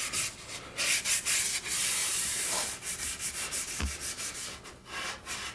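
Nylon scrub pad rubbing paste wax onto a shellac-finished wooden stand: a dry, hissing scrub that turns into quick back-and-forth strokes, about three a second, with one low knock against the wood about three and a half seconds in.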